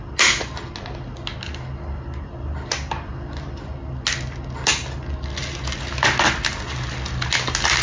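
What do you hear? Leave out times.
Pruning shears cutting through a thin clear plastic orchid pot, to free roots grown through its holes.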